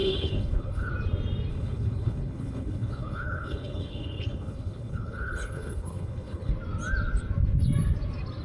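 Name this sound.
bird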